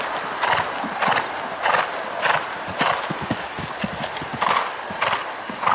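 Pony cantering on a sand arena: a stride beat about every 0.6 s, breaking off for a moment about three seconds in as it takes off over a jump, then picking up again on landing.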